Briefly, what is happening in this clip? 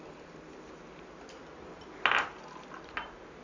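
A few short clinks of bowls against a stainless-steel mixer-grinder jar as papaya pieces are tipped in and milk poured over them.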